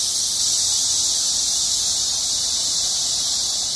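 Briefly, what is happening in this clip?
A chorus of cicadas making a steady, high-pitched, shrill buzz that holds without a break.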